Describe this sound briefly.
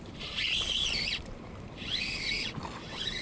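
Spinning reel whirring in several short bursts, each a whine that rises and falls in pitch, as a hooked fish is fought on the rod.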